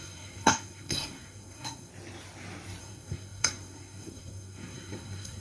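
Spoon stirring spiced, grated meat on a ceramic plate, clinking faintly against the dish a few times.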